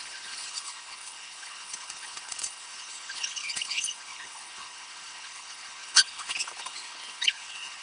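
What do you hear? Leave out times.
Small handling noises from painting with a brush: light scratching and a few sharp clicks of the brush against the paper and the dishes of paint.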